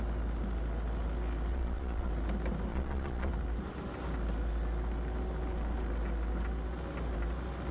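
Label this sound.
excavator engine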